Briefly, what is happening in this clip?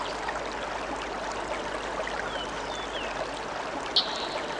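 Muddy river flowing steadily: an even rush of water.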